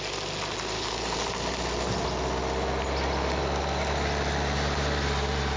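A van's engine running as it drives slowly past, a steady low hum that grows louder over the first few seconds as it comes closer.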